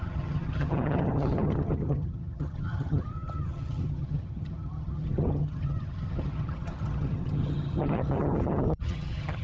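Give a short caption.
Strong wind buffeting the microphone in a steady low rumble over choppy lake water, with water splashing at a paddleboard a few times.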